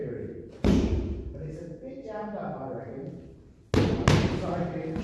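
Strikes smacking into focus mitts and a kick pad: one sharp smack about half a second in, then two more close together about three and a half seconds in, each echoing in the hall.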